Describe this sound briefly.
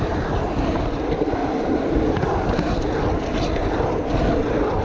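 Skateboard wheels rolling fast over an asphalt pump track: a steady rolling rumble, with wind on the microphone.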